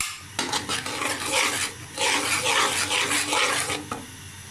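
Metal slotted skimmer spoon stirring a thick tomato sauce in a pan, scraping the pan in a run of strokes over a light sizzle; the stirring stops about four seconds in.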